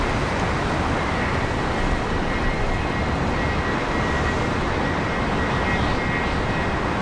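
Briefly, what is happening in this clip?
Gulfstream G280 business jet's twin Honeywell HTF7250G turbofans running as it rolls along the runway before takeoff: a steady jet-engine rush with a thin high whine.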